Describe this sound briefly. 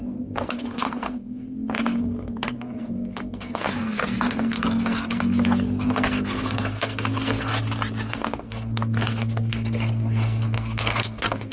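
Origami paper being folded and creased by hand along a crease line: crinkling and rustling with many small crackles.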